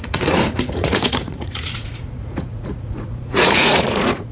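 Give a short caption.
Handling noise from a toy train engine being moved about on a plastic toy track set by hand.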